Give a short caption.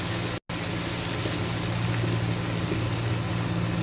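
Vegetables and paneer with sauce sizzling in a non-stick frying pan on high heat while a spatula stirs them.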